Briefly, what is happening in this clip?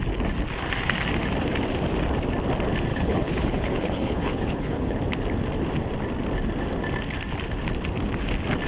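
Wind buffeting a bike rider's GoPro microphone, mixed with mountain bike tyres rolling over a tarmac and dirt track. The noise is steady, with faint small clicks and knocks from the bike over the bumps.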